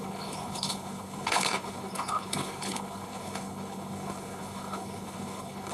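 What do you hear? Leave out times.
Plastic clicks and clacks of a Lenovo smartphone's housing being handled and pulled apart from its frame.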